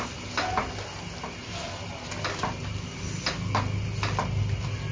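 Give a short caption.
Silicone spatula stirring minced meat, onions and spices in a nonstick frying pan, with scattered soft taps and scrapes against the pan over a low sizzle of the frying mixture.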